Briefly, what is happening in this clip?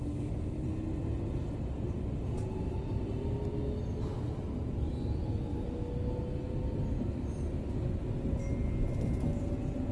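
Inside an electric train pulling away from a station, heard through the carriage: a low wheel-on-rail rumble with the traction motors' whine rising slowly and steadily in pitch as the train gathers speed.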